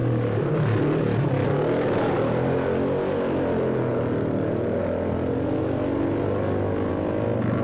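Racing motorcycle engine running hard as one bike approaches along the road, its pitch sliding up and down.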